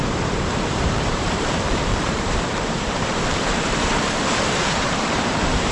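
Sea surf rushing steadily on the shore, with wind rumbling on the microphone.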